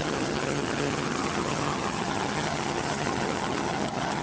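Steady loud rush of fast-flowing river water, with a deep rumble under it.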